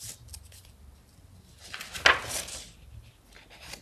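Paper rustle of a paperback picture book's page being turned, with one brief louder swish about two seconds in amid faint handling rustles.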